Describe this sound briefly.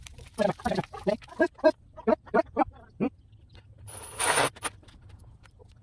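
Cordless impact driver running in six short bursts, driving screws that fasten hinges to a wooden cabinet door.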